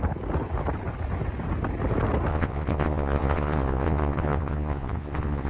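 Wind buffeting the microphone: a loud, uneven rumble with gusts.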